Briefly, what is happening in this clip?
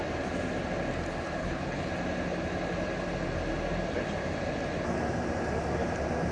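Engine and road noise heard from inside a moving vehicle.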